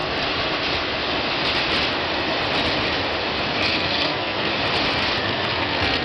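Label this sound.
freight train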